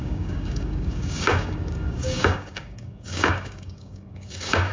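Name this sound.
food preparation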